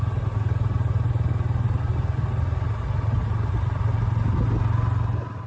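A vehicle's engine running steadily with road noise while driving, heard from on board: a strong low even hum that fades in at the start and tapers off near the end.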